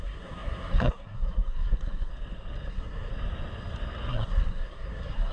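Mountain bike rolling fast down a dirt trail: steady wind rumble on the bike-mounted camera's microphone with tyre noise, and one sharp knock from a bump just under a second in.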